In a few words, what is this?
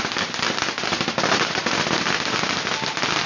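firecrackers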